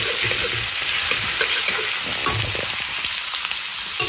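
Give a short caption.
Sliced onions sizzling in hot oil in a metal kadai, frying toward half done.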